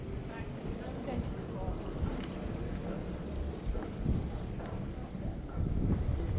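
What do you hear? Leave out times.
Pedestrian street ambience with passers-by talking.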